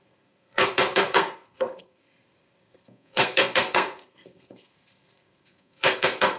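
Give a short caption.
A bench chisel driven into partridge wood with quick mallet blows.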